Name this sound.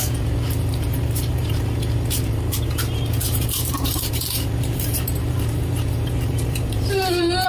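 woman's voice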